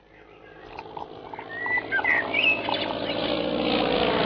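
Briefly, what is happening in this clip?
Small birds chirping in short bursts.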